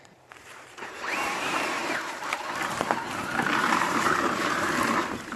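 RC crawler's sensorless 4600 kV brushless motor and drivetrain whining as the truck drives over dry leaves and sticks, with twigs crackling and snapping under the tyres. The whine comes in two spells, from about a second in and again past the middle.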